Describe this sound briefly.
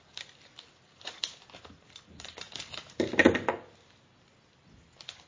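Needle-nose pliers stripping and working the insulated lead wires of a ceiling fan's stator: faint crinkling and small scattered clicks of wire and plastic insulation.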